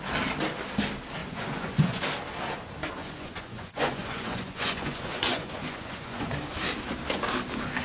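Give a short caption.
People moving through a tunnel.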